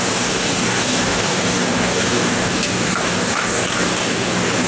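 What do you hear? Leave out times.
Steady commercial-kitchen din: the range exhaust hood's fan humming and rushing, with meat sizzling on a flat-top griddle.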